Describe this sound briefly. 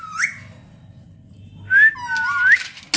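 Indian ringneck parakeet calling.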